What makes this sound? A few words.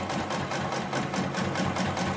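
sewing machine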